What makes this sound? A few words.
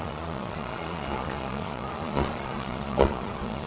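train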